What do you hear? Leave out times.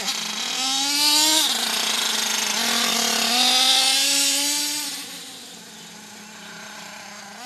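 Small nitro engine of an HPI Trophy Truggy, refitted with a Savage XL 4.6 cc engine, revving as the RC truggy drives. Its high whine climbs in pitch on throttle and drops when let off, several times.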